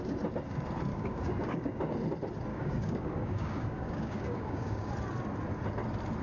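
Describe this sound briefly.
JR West 221 series electric multiple unit running, heard from inside at the front of the train: a steady rumble of wheels on rail, with occasional faint clicks as it crosses pointwork into the station.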